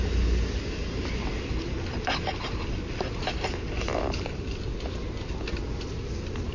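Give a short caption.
City street traffic.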